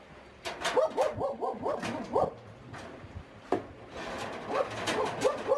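Chickens squawking in alarm as they are grabbed at in their wire-mesh coop: two quick runs of short, sharp calls, about five a second, with the metal mesh rattling and clicking.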